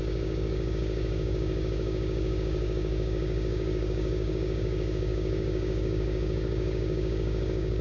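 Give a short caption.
2011 Subaru WRX hatchback's turbocharged flat-four idling steadily through a Nameless Performance 5-inch axleback muffler, shortly after a cold start in freezing air.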